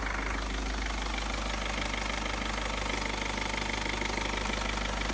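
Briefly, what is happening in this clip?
Mercedes-Benz OM611 2.2 CDI four-cylinder diesel engine idling steadily.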